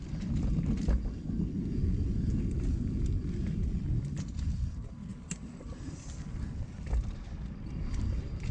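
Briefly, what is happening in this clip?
Mountain bike ridden along dirt singletrack, heard from a camera on the bike or rider: wind rumbling on the microphone over the tyres rolling on the trail, with scattered clicks and rattles from the bike over roots and bumps.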